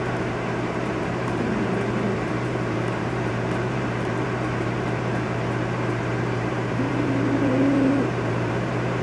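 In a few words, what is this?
cat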